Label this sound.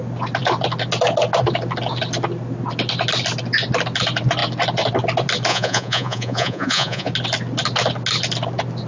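computer keyboard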